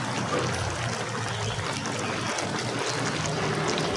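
Coconut-milk sauce with crab and vegetables simmering in a metal pan, a steady soft hiss.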